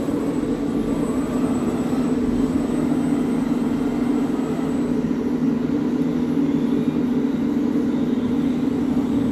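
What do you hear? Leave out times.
Steady low mechanical hum of running machinery in a machine shop.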